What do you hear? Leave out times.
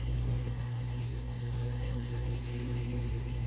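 A machine running steadily with a low, even hum whose pitch doesn't change.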